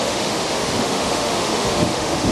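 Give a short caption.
Waterfall pouring onto rocks and into a pool: a steady, even rush of falling water, its level shifting slightly a few times.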